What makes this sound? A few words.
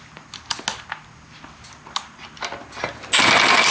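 power drill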